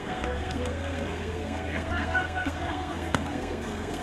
summer weekend evening, loads of people gather at one of the barbeque areas on former Tempelhof airport.
(SD702, Audio Technica BP4025)
Berlin, Germany, July 2013